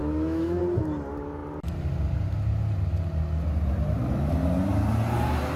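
Sports-car engine revving, then about two seconds in a Ferrari F430's V8 accelerates away, its pitch climbing steadily for about three seconds.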